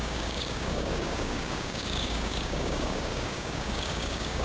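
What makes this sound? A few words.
cat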